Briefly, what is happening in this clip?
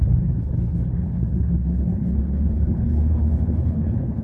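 A car driving on a road, heard from inside the cabin: a steady low rumble of engine and road noise.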